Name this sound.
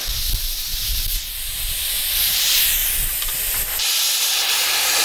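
cutting torch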